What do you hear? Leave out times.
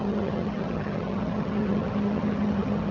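New York City subway train noise: a loud, steady rumble with a constant low hum, holding level with no rise or fall in pitch.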